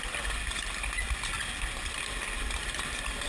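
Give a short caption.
Speed-skate blades scraping and clap skates clicking on the ice in a pack of skaters, with heavy wind buffeting on the microphone.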